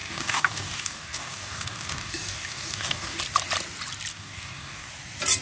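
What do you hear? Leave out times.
Water splashing and trickling in a clay bowl as hands swish and rinse a bunch of water hyacinth flowers, with many small irregular splashes and drips.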